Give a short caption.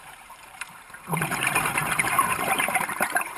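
Scuba diver breathing through a regulator underwater: a short hiss of inhalation.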